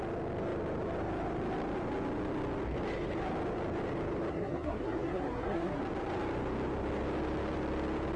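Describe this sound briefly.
Go-kart engine at racing speed, heard loud and close from the driver's seat, its pitch rising and falling as the throttle opens and closes through the corners.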